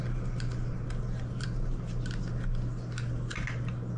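Light, irregular clicks and taps of hard plastic as a rebreather's dive/surface valve is handled and its on-off handle's Allen bolt is worked loose.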